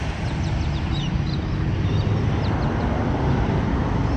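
Short bird chirps, mostly in the first three seconds, over a steady low rumble.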